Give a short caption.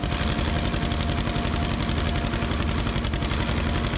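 Two farm tractor engines running steadily as they tow a pulling sled, with a rapid, even pulse.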